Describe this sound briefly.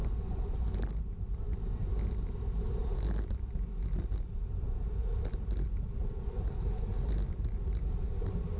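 Wind buffeting an action camera's microphone on a racing bicycle at speed, over a steady low rumble of tyres on the road.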